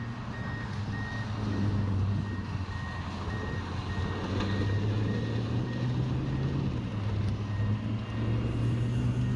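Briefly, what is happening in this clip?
An SUV's engine running and revving as it drives through mud.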